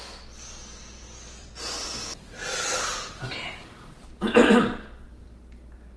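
A man breathing heavily in a series of loud, separate breaths. The loudest and throatiest one comes about four seconds in.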